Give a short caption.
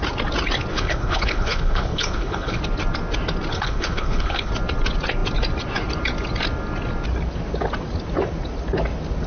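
Close-up wet chewing of soft sticky rice cake (chapssaltteok) filled with juicy green grapes: a steady run of small mouth clicks and squelches.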